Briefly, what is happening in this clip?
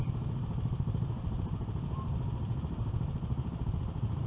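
Small gasoline go-kart engines idling steadily, heard close up from aboard a kart.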